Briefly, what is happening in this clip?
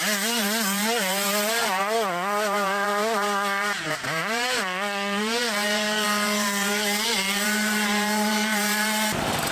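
Enduro dirt bike engines revving hard, their pitch climbing and dropping with throttle and gear changes.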